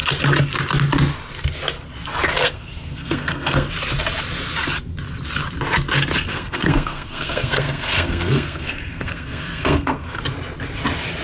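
Cardboard shipping box being cut open with a utility knife and its flaps pulled back: scraping and slicing of the blade through tape and cardboard, rustling cardboard, and a few sharp knocks.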